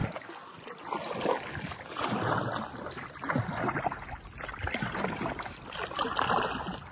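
Kayak paddles dipping and pulling through lake water, splashing and swishing along an inflatable kayak's hull in repeated swells about a second apart.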